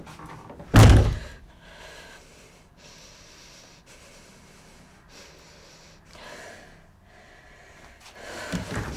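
A front door slammed shut once, about half a second in: a single loud bang that dies away quickly.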